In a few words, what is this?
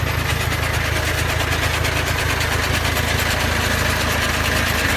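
bulldozer engine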